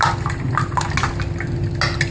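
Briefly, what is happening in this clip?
Fork beating eggs in a ceramic plate: quick, irregular clinks and scrapes of the fork against the plate, over a steady low hum.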